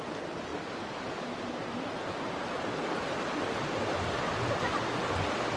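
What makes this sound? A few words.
creek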